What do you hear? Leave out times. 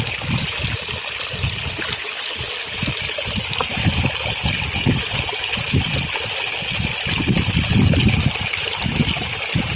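Water welling up and trickling steadily into a shallow muddy puddle, a continuous running, gurgling sound, with irregular low bumps and splashes scattered through it.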